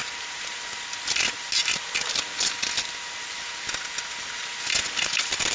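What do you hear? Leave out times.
Sped-up clicking and clattering of sheet-metal panels, bolts and small hand tools being handled while a blast cabinet is assembled, in irregular clusters of quick sharp clicks.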